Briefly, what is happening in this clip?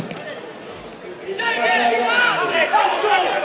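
A voice talking over a faint crowd background.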